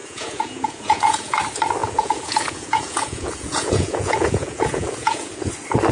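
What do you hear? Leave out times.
Cattle grazing and stepping at a roadside, with soft tearing and rustling of grass.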